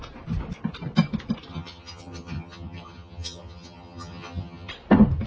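Eating sounds at a table: chewing and chopsticks clicking against porcelain plates as dumplings are eaten. About four and a half seconds in comes a louder, noisy burst of about a second.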